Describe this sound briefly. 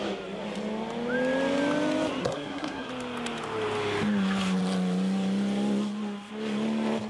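Race car engines at high revs on a hillclimb.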